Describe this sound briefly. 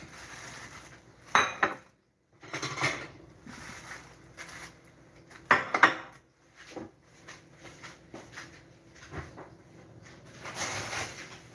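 Kitchen clatter: dishes and utensils knocking and clinking on a counter.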